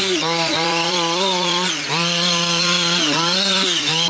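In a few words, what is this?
RC car engine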